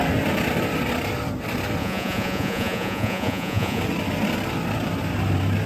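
Off-road Jeep buggy's engine running under load while its big mud tires spin in loose dirt.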